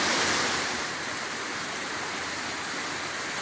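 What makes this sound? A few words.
waterfall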